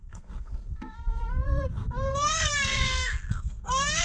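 An infant crying in three long, high-pitched wails of about a second each, the last still going at the end.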